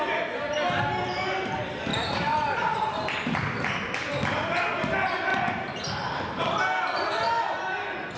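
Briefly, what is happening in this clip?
Voices of players and spectators chattering and calling out across a gym, with a basketball bouncing on the hardwood court.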